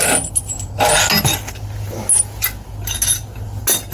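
Steel pieces of a ball-joint press tool clinking and knocking as they are taken off a rear suspension arm, several light metallic clinks, some ringing briefly, and a sharp clank about three and a half seconds in.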